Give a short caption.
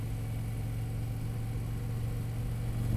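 Touring motorcycle's engine running at road speed, heard from the rider's seat over wind and road noise.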